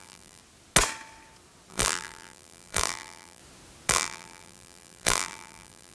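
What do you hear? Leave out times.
A .22 Daystate Red Wolf pre-charged pneumatic air rifle firing slugs at a steady pace.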